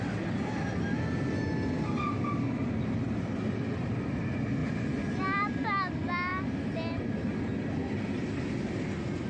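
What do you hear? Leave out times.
Ferromex freight train's gondola cars rolling past, a steady rumble of steel wheels on the rails.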